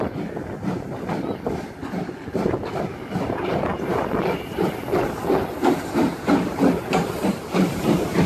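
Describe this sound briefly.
Pt47 2-8-2 steam locomotive and its train of carriages passing close by. The sound pulses rhythmically as the locomotive goes past.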